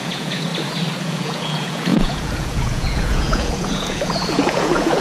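Shallow creek riffle running over stones, with one sharp knock about two seconds in. Water sloshes around wading legs after it as the angler moves upstream.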